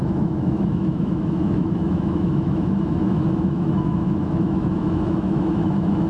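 Steady low drone of a Beechcraft King Air 350's twin turboprop engines and propellers, heard from inside the cabin as the aircraft rolls along the runway after landing.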